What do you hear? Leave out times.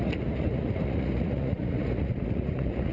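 A car driving along a gravel dirt track, heard from a camera mounted low on the outside of its door: a steady rush of tyre and wind noise over a low engine hum.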